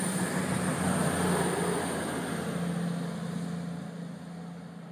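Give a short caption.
East Midlands Trains Class 222 Meridian diesel-electric multiple unit running through the station at speed without stopping.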